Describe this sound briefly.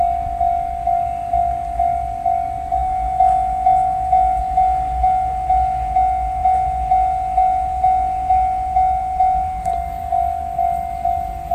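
Japanese level-crossing alarm sounding its warning while the crossing is closed for an approaching train.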